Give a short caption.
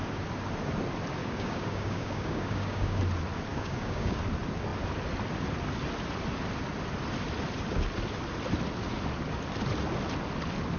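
Whitewater rapids rushing steadily around a kayak, a constant noise of fast-moving river water.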